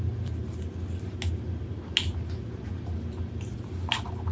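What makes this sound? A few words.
paper handling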